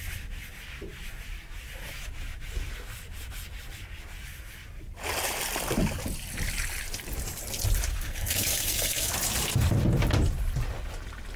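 Water sloshing and pouring from a plastic bucket: a sudden rush about four and a half seconds in, then a second, louder pour a few seconds later with low knocks of the bucket, ending abruptly.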